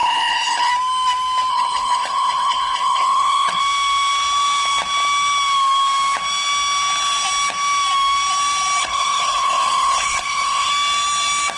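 Overvolted battery-toy egg-laying chicken running on a bench power supply, giving a steady high-pitched whine with regular clicks about every 1.3 seconds.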